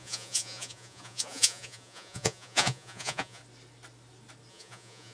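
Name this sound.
crimping tool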